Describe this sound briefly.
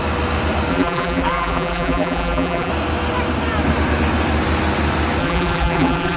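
Two diesel tractors, a Massey Ferguson 385 and a red Russian-built tractor, running hard under full load as they pull against each other, with a steady heavy engine drone. A rear tyre spins in the dirt under the strain.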